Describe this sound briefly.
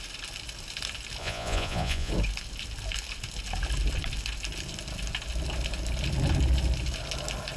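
Underwater ambience in shallow sea water.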